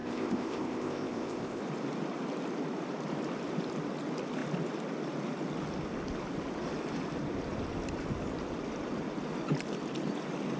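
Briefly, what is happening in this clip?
Fast river current rushing past a drifting raft: a steady wash of moving water, with a few faint ticks late on.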